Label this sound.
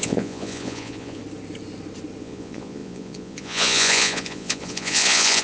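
camera handling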